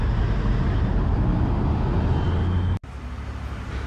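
A train running past with a steady, heavy rumble. About three seconds in, the sound cuts off abruptly to a quieter steady hum.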